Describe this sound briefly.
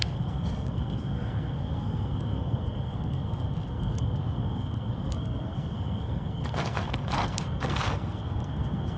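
Small fire of damp kindling sticks crackling in an earthen fireplace pit. Sticks are handled and snapped.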